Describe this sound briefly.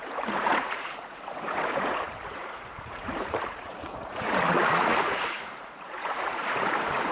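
Small waves washing in and out on a pebble beach.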